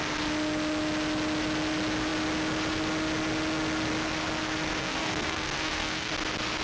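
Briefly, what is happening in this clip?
Electric motor and propeller of an Electrifly SU-31 RC plane running steadily in flight, heard from a camera mounted just behind the prop: a constant pitched drone over heavy wind rush.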